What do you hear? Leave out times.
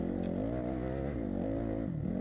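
Enduro motorcycle engine heard from a helmet-mounted camera, revving up and dropping back again and again as the rider works the throttle and gears over a dirt track, with clatter and knocks from the bike over the ground.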